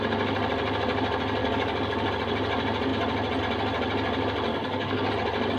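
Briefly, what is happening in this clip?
Usha Queen Stitch electric sewing machine running steadily at speed, its needle stitching an embroidery-style decorative stitch through cloth.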